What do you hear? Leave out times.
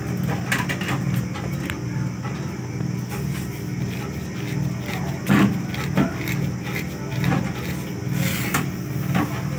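Kittens playing: scattered light taps and scuffles.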